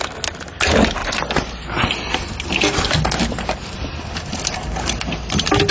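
Scattered clicks and knocks of pliers gripping and working a spark plug wire boot loose from its spark plug, the sharpest knock a little under a second in.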